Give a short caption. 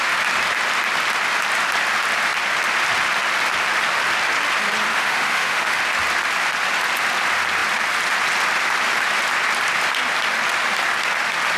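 Large audience applauding steadily, welcoming the speaker to the podium.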